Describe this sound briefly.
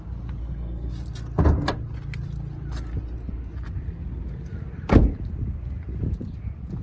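Car door of a Daihatsu Mira.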